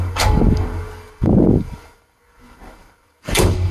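Old 1963 Kone traction elevator responding to a car button press: a series of loud mechanical clunks and thumps from the door and machinery as the car is called to the basement, with a brief silent stretch in the middle.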